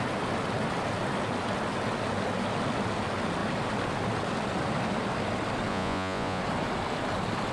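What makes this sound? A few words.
creek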